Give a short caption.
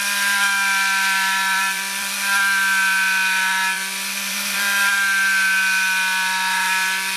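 Electric detail sander running against a wooden window frame: a steady motor hum with a stack of overtones, its pitch wavering slightly.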